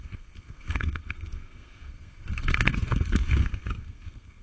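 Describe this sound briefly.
Mountain bike rolling down a dirt singletrack: tyres crunching over dirt and small rocks, the bike rattling with sharp clicks, and wind buffeting the microphone.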